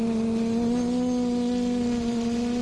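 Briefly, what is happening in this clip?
QAV540G quadcopter's motors and propellers hovering, a loud steady buzzing hum recorded close up by the GoPro mounted on the craft, its pitch shifting slightly as the throttle adjusts.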